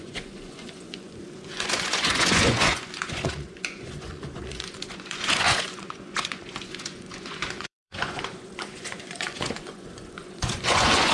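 Plastic food packaging crinkling and rustling in three bursts, about one and a half, five and a half and ten and a half seconds in, as ramen noodles and pork rinds are tipped from their bags into a pot.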